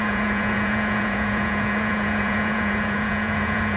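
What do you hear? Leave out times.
Heat gun running steadily, its fan blowing hot air with a constant hum, heating a heat-shrink wire connector until it melts.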